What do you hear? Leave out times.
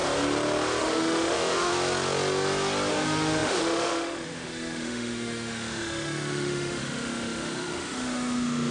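Cammed 5.7 Hemi V8 with headers in a Dodge Charger R/T, making its final pull on a chassis dyno during tuning.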